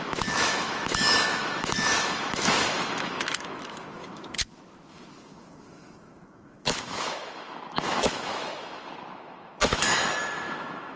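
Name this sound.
pistol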